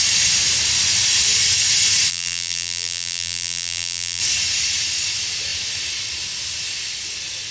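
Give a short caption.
Freight train tank cars rolling past on steel rails.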